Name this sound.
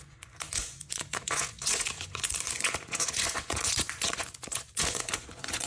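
packaging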